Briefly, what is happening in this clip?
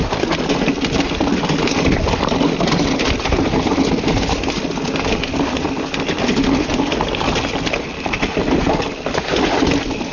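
Mountain bike being ridden over rough ground: a continuous hum with frequent knocks and rattles from the bike and its tyres.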